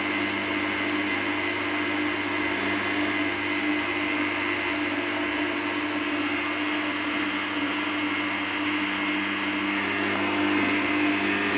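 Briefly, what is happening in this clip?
Front-loading washing machine spinning its drum, with the load in on a cotton programme with an 800 rpm spin: a steady motor whine over the hum of the drum.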